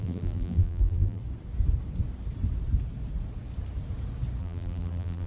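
Steady rain falling, with low thunder rumbling underneath that swells a couple of times in the first half.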